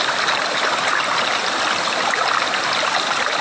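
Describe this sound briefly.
Shallow rocky stream running over stones and around boulders: a steady rush and babble of flowing water.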